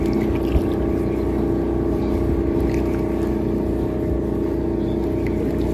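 A boat engine running steadily, a low even drone that does not change, with a few faint drips and small clicks from a wet gill net being hauled into a wooden canoe.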